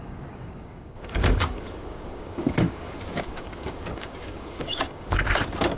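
A house door being handled: clicks and knocks of its latch and the door itself, in a cluster about a second in, a sharp knock about a second later with lighter ticks, and another cluster near the end.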